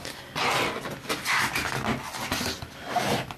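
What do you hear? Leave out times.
Pages of a picture book being opened and turned by hand.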